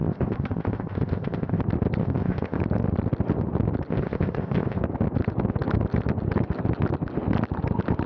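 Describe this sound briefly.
Wind buffeting a bike-mounted action camera's microphone over the constant rattle and knocks of a bicycle being ridden fast across bumpy grass.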